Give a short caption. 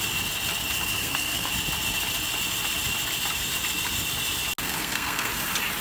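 Engine-driven band saw running steadily while a log is fed through the blade, the engine's drone under a steady high whine.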